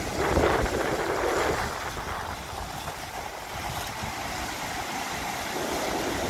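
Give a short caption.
Ocean surf washing over a rocky shoreline, with wind buffeting the microphone.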